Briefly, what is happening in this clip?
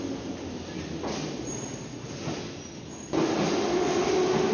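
Metro train pulling into a station: the traction motors' whine falls steadily in pitch as it slows, with regular wheel clacks over rail joints and a faint high wheel squeal.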